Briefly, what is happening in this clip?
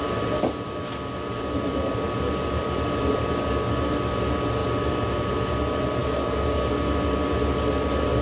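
Steady hum of an ICE high-speed train heard inside the driver's cab.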